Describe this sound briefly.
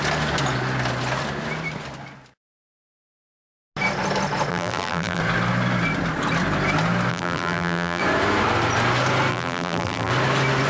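A vehicle engine heard from inside the cab on rough sand and gravel, its pitch rising and falling again and again as it revs and changes gear, with knocks and rattles over the tyre noise.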